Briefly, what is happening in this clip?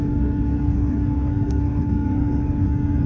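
Airliner cabin noise during the approach: a steady low rumble of jet engines and airflow.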